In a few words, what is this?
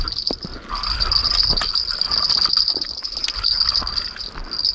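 insects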